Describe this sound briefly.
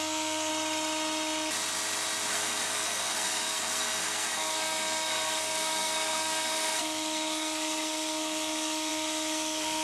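Sandblasting cabinet running.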